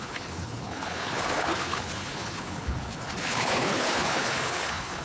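Small waves washing up on a pebbly beach, the surf swelling a little about one and a half seconds in and more strongly about three and a half seconds in before easing off.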